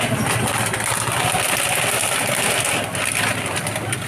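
Pancit bato noodles boiling in a brown sauce in a frying pan on a gas stove: a steady rush of bubbling with many small irregular pops, easing a little near the end.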